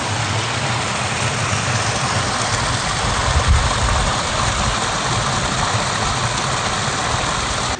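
Small forest stream splashing steadily down a little cascade over mossy rocks; the sound cuts off abruptly near the end.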